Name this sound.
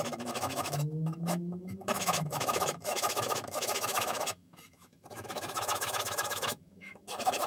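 metal scraping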